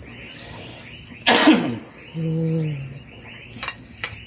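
Crickets chirp steadily in the night. About one and a half seconds in there is a single loud cough, followed by a short hum. Near the end a spoon clicks twice on a plate.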